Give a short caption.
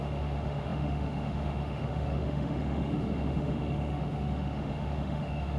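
Heavy engine of drilling equipment running steadily.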